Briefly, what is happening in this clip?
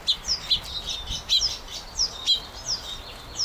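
Small songbirds chirping and twittering: many short, high chirps and quick trills, scattered throughout, over a low rumble.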